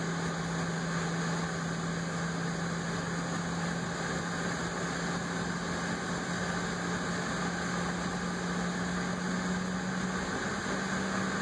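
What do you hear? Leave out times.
Steady airliner cabin noise while taxiing: jet engines running at low power and the cabin air system hissing.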